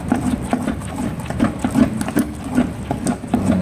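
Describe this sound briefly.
A stick stirring carbopol powder into silicone oil in a plastic bucket: irregular scraping and small taps against the bucket's side and bottom.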